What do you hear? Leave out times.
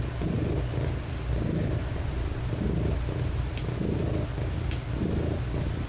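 A cat purring faintly close to the microphone, swelling and fading in even waves with each breath.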